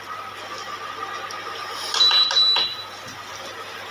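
Stirring in a metal kadai: a quick run of four or five sharp clicks about two seconds in, with a brief high ringing tone under them, over a faint steady hum.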